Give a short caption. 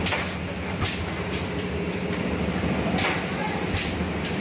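Automatic PET bottle blow-moulding machine running.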